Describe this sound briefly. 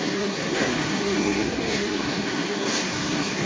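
Fakir Deluxe Öko Line 9800S carpet-washing machine running steadily, its suction motor humming as the upholstery nozzle draws water back out of a wet fabric sofa.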